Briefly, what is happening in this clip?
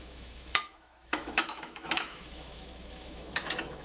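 Cream sauce simmering in a stainless steel skillet.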